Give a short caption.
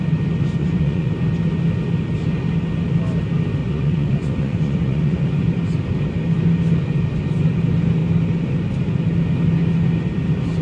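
Steady cabin noise of an MD-80 airliner in descent: a constant rush of airflow over a low drone from its JT8D engines, with a thin steady whine above.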